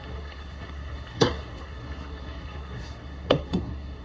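Pork hock braise simmering quietly in a metal saucepan on a gas stove, under a low steady hum. A sharp knock of a utensil on the pan comes about one and a half seconds in, and two quick knocks near the end as a glass lid is set on the pan.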